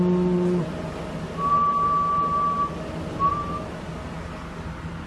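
Two whistled notes, one long and steady, then a short one that rises slightly, as a whistle test into the transceiver microphone while the amplifier keys up in FM, over a faint steady hum.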